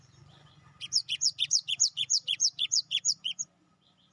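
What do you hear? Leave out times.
Cinereous tit (gelatik batu) singing in repeated bursts of quick, high, sharp notes with short pauses between.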